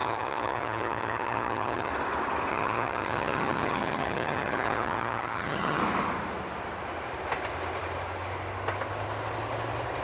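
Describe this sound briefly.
Class 45 'Peak' diesel locomotive working a passenger train as it approaches, its engine running steadily.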